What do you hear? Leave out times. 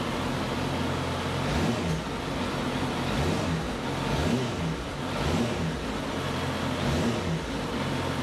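2010 Suzuki GSX650F's 656 cc inline-four engine idling.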